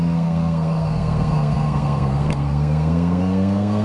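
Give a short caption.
Yamaha MT-09 Tracer's three-cylinder engine through an Akrapovič titanium exhaust, ridden on the road.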